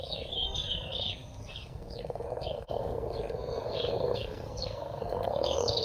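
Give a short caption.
Mating chorus of common frogs: soft, low croaking purrs repeating throughout. Songbirds chirp and trill over them.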